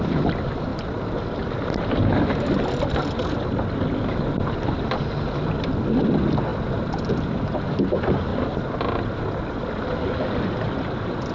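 Steady wind and water noise aboard a small open fishing boat while a heavy rod and reel are worked against a hooked fish, with two sharp knocks, about two seconds in and again a little before the five-second mark.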